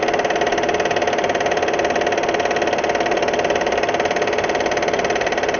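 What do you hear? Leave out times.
Steady whirr and clatter of a film projector running, the motor and film transport making an even mechanical drone with a constant hum and hiss.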